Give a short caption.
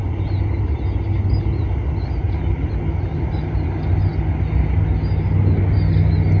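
Distant drone of a single-engine propeller aircraft on approach.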